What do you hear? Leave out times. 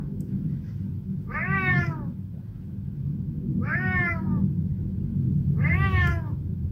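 A cat meowing repeatedly, heard through a closed window.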